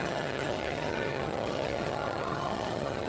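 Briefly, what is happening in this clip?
Gymnasium sound of a volleyball rally: players and spectators calling out, with the thuds of the ball being played and footfalls on the court, echoing in the hall.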